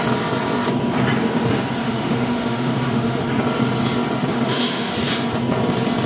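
Electric welding arc on aluminium, a steady buzz with a constant hum underneath. A brief high-pitched tone sounds just past four and a half seconds in.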